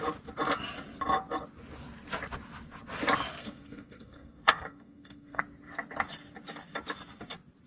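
New spin-on oil filter being threaded onto its mount and turned by hand: irregular small clicks and scrapes of the canister and hands against the mount.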